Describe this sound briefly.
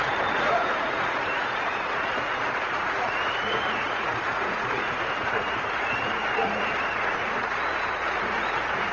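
A large audience applauding and cheering. The clapping starts suddenly and keeps up steadily, with shouts and whistles rising over it.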